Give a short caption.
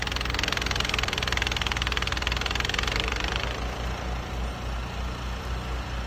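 Snowblower engine running steadily.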